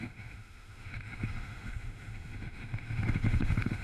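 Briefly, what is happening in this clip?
Wind buffeting an action camera's microphone during a downhill ski run.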